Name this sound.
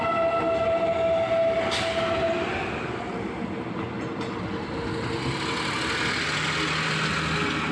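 train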